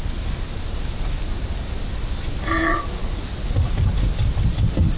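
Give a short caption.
A steady, high insect chorus throughout.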